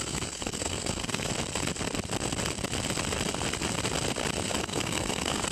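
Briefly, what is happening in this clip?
Onboard sound of a Caterham Academy race car at racing speed: the engine running hard under heavy wind rush on the microphone.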